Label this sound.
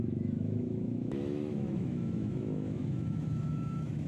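motorcycle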